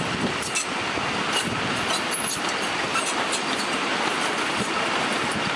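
Loaded sugar cane bins of a narrow-gauge cane train rolling past in a steady rumble of steel wheels on rail. Irregular clicks come from the wheels over the track, with a few brief, faint wheel squeals.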